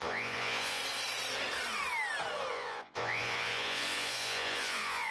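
Electric miter saw making two crosscuts through cedar boards. Each time the motor spins up with a rising whine, the blade cuts through the wood, and the pitch falls away as it winds down. The first cut stops abruptly about three seconds in and the second starts straight after.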